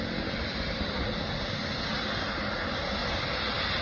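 Boeing 777-300ER's GE90 turbofan engines running at low taxi thrust as the jet rolls past, a steady engine noise that grows slightly louder near the end.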